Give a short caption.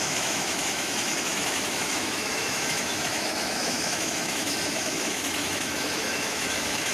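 Freight train of autorack cars rolling past at a grade crossing: a loud, steady rumble and clatter of steel wheels on the rails, with a thin steady high tone running underneath.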